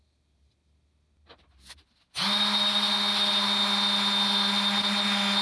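Random orbital sander sanding a wooden pizza peel. It starts about two and a half seconds in, runs steadily with a high whine, and stops abruptly just before the end. A few faint handling sounds come before it.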